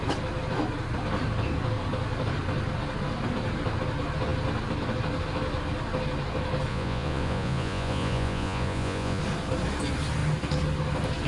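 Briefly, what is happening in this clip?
Engine running steadily at idle: a low rumble with a constant mid-pitched hum, unchanging throughout.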